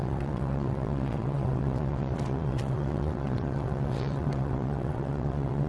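Steady outdoor background rumble with a constant low mechanical hum under it and a few faint ticks.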